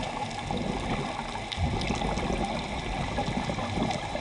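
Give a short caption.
A scuba diver breathing through a regulator, heard underwater.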